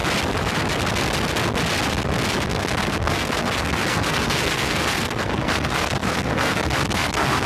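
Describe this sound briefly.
Steady wind noise on an action camera's microphone while riding a motorcycle at highway speed: an even rush with no clear engine note standing out.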